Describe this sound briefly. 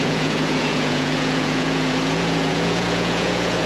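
Four-wheel-drive ute pushing through deep floodwater: a loud, steady rush of water and engine noise.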